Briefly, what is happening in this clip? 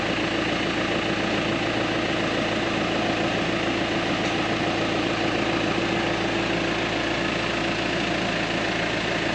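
Case IH Maxxum 145 tractor's diesel engine idling steadily, with the front loader holding a bale spear attachment still.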